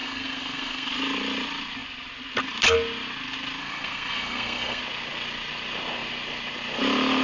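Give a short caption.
Off-road motorcycle engine running steadily at a low, even pace along a dirt trail. A single sharp knock.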